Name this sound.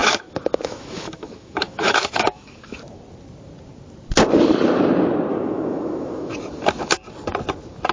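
rifle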